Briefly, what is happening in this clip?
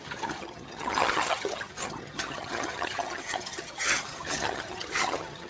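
Dry pellet fish feed being scooped with a plate from a heap in a boat and thrown onto a pond: the pellets rustle and patter onto the water, with water splashing.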